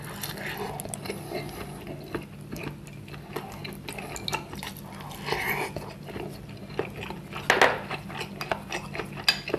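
Close-up eating sounds: chewing, and a spoon clicking and scraping against a small ceramic bowl of bakso broth. A steady low hum runs underneath.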